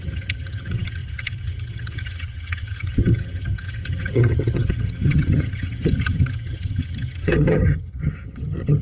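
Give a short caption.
Muffled underwater sound from a camera held below the surface while swimming: a constant low rumble with gurgling, sloshing water.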